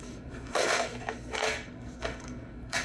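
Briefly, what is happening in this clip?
Hands wrestling with the stuck lid of a small plastic tub: a few noisy bursts of plastic scraping and creaking.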